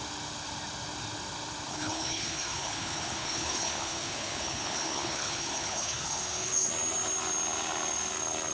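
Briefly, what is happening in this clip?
Align T-Rex 500 electric RC helicopter's brushless motor and gears whining, with the rush of the spinning rotor blades.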